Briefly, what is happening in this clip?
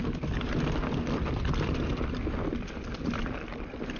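Mountain bike riding a dry dirt singletrack: a steady wash of tyre and trail noise with many rattles and knocks from the bike, and wind on the microphone. The rider's breathing and a groaned "God" come through late on.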